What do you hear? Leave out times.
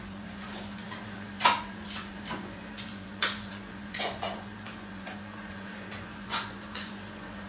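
A Samsung front-loading washing machine runs a cycle with laundry in the drum.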